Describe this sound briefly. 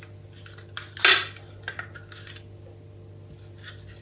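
Hard plastic parts of a Dyson cordless vacuum attachment being handled and wiped with a cloth.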